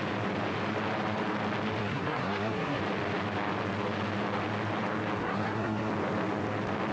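Steady drone of propeller aircraft engines with a hiss over it, unchanging throughout.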